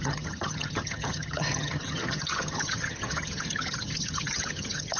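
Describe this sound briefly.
Water trickling from a small spring, with faint irregular splashes of hands scooping and washing in it during ablution.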